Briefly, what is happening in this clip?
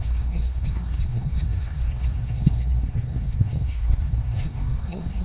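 A steady, high-pitched chorus of insects trilling over a low rumble of wind and handling, with faint scattered bird chirps.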